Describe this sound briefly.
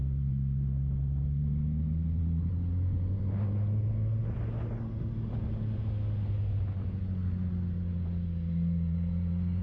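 Motorcycle engine running under way on a steep climb.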